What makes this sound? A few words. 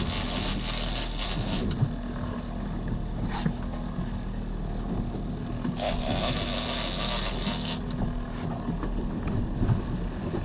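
fishing reel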